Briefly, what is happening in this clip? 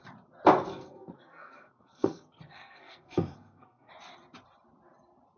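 A small ball hitting an over-the-door mini basketball hoop's backboard, rim and door, and bouncing on the floor: about six separate thumps and knocks.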